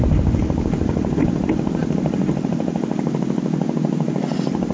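Boat engine idling with a rapid, steady putter, and two short clicks about one and a half seconds in.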